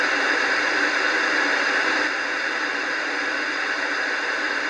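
Analog television static: the steady hiss of an old CRT set showing snow, tuned to no station, getting slightly quieter about two seconds in.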